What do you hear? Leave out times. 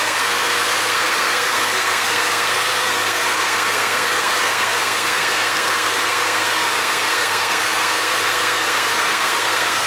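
Briggs & Stratton lawn mower engine running steadily while air is tapped off its cylinder head through a check valve and hose to fill a car tire.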